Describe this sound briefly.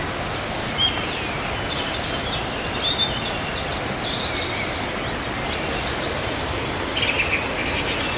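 Woodland songbirds.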